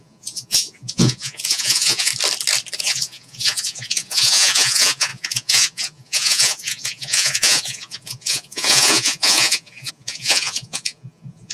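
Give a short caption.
Plastic wrapping of a sealed box of trading cards and its packs being torn open: repeated ripping and crinkling in irregular bursts with short pauses.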